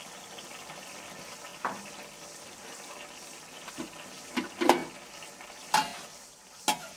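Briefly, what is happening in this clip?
Fish and ridge gourd curry bubbling at the boil in a pan, with a metal spoon clinking and scraping against the pan as it is stirred.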